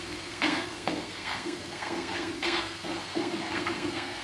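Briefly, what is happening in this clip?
Green chillies frying in hot oil in a wok with a steady sizzle. A spatula stirs and scrapes against the wok in irregular strokes.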